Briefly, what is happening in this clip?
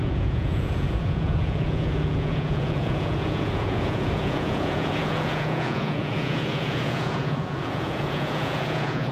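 Three EMD-powered 81 class diesel-electric locomotives under load on a climb, their engines giving a steady drone, with the loaded container wagons rolling past behind them.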